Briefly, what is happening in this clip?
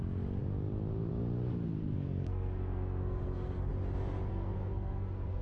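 Motorbike engine running on the move with wind rushing over the microphone.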